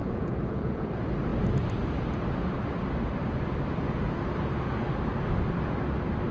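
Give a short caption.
Steady road and engine noise of a car driving at expressway speed, heard from inside the cabin.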